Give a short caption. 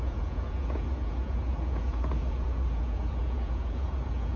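Steady low rumble with a faint even hiss above it, unchanging, with no distinct knocks or events.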